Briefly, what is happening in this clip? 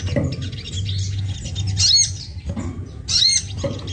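Caged male sunbird singing.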